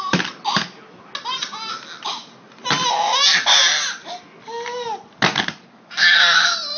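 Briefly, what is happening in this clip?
A baby laughing in repeated bursts, with several sharp slaps or claps scattered between the laughs.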